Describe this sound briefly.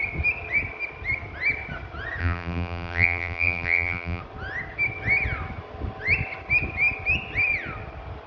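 Cockatiel singing.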